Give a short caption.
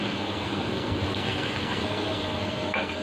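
Sliced onions sizzling in hot oil in a metal kadhai, with a metal ladle stirring them and scraping and clinking against the pan now and then.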